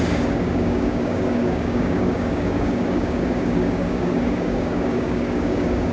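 Steady mechanical hum of a running room appliance, with a few level tones in it. A brief crunch comes right at the start as a bite is taken from a slice of crisp-crusted pizza.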